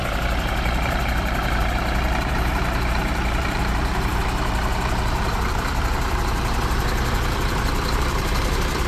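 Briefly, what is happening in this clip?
Mercedes-Benz Atego 1828's six-cylinder diesel engine idling steadily.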